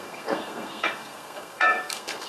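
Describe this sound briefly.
Irregular metal clinks and knocks, about a dozen, each with a brief ring: a steel camshaft being worked by hand into the new camshaft bushings of a D115 tractor engine block, a trial fit of the shaft in the bushings.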